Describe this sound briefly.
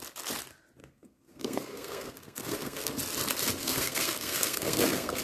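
Clear plastic sleeve and mesh vinyl zip pouch crinkling as a cross-stitch project is handled and slid into the pouch.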